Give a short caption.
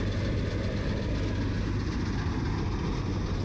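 Tractor-mounted wheat combine harvester, its diesel tractor engine running close by with a loud, steady drone.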